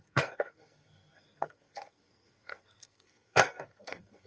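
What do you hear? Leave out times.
Scissors snipping through the sealed end flap of a cardboard toy box.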